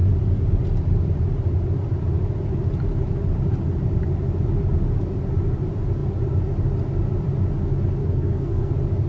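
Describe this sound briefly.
Tyre and road noise inside the cabin of a Tesla electric car driving at about 20 to 25 mph: a steady low rumble with no engine note.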